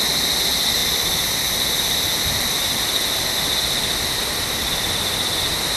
南迴公路453.4K, Daren Township - sound of cicadas
Mountain road, traffic sound, sound of cicadas, wind
Zoom H2N MS+ XY
Taitung County, Taiwan, 24 April 2018, 09:00